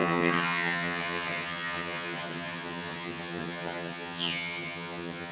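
Outdoor background hiss with a low engine hum that fades away over the first second, and a single short, falling bird chirp about four and a half seconds in.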